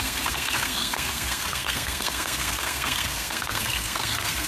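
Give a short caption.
Steady rain falling, a continuous hiss dense with the patter of individual drops, even in strength throughout.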